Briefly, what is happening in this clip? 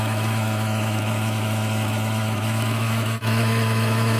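LongRay TS-35A thermal fogger's gasoline pulse-jet engine running, a very loud, steady buzzing drone as it puts out fog.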